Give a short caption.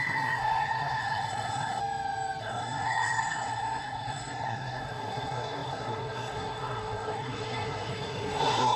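Fire apparatus sirens wailing. Each siren rises quickly.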